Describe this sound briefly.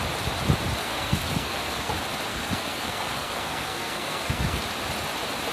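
Light rain (drizzle) falling steadily, a constant even hiss.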